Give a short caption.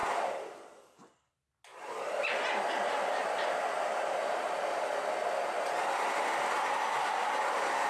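Twister handheld hair dryer blowing with a steady rushing hiss.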